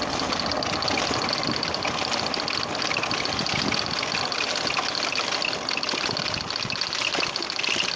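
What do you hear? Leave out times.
Bicycle jolting over cobblestones: a continuous dense rattle and clatter of the bike's loose parts.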